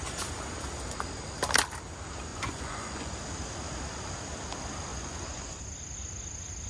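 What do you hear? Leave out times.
Insects singing in a steady, high-pitched drone over a low rumble.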